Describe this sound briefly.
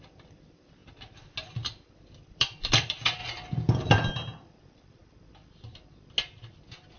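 Sheet-steel drywall profile being cut with tin snips and handled: irregular metallic clicks, clinks and snips.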